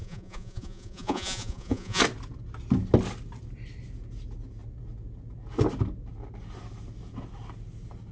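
Cardboard trading-card hobby box being handled: the inner box slid out of its outer sleeve, tipped, set down and its lid flipped open, giving a few short scrapes and soft knocks over a steady low hum.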